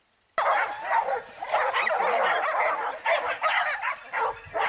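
A pack of hunting hounds barking and yelping over one another, loud and continuous, starting abruptly about half a second in.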